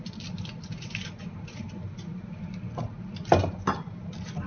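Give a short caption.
Dry onion skin being peeled off by hand, with short, irregular papery crackles and clicks, over a low steady hum.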